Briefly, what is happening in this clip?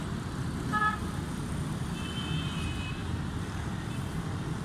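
Steady low rumble of distant road traffic.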